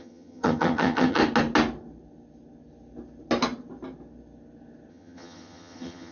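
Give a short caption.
A wooden spatula knocks and scrapes against a ceramic-coated frying pan as ground beef and onion are broken up and stirred, making irregular single knocks.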